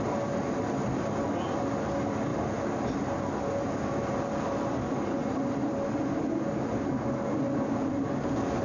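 Electric rack railcar of the Pilatus cogwheel railway running uphill, heard from inside the car: a steady rumble and hum of motors and cog drive with a steady whine. It gets a little louder near the end.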